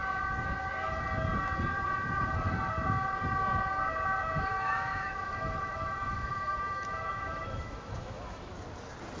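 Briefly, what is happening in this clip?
Ambulance two-tone siren wailing steadily, switching back and forth between two pitches.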